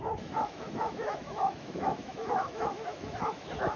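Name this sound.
dog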